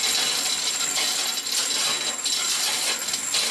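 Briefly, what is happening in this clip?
Manual chain hoist being hand-pulled: the hand chain rattles and clinks continuously through the hoist as it lifts the forklift's engine and transmission.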